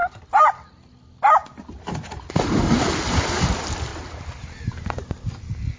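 A dog barks three times in quick succession. About two seconds in, a large dog leaps into the lake with a loud splash, followed by water sloshing as it swims.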